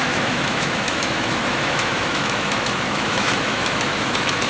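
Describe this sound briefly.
HO scale model freight train rolling along the layout track: a steady rolling hiss with many small scattered clicks from the wheels on the rails.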